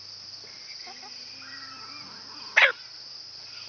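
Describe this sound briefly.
Crickets chirring steadily.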